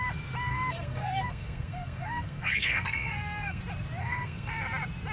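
A quick series of short pitched animal calls, many bending up and then down, with a louder, harsher call near the middle, over a steady low hum.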